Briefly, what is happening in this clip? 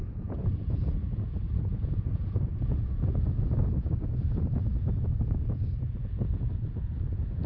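Airflow buffeting the microphone of a pole-mounted camera on a tandem paraglider in flight: a steady, loud, low rumble that rises and falls slightly throughout.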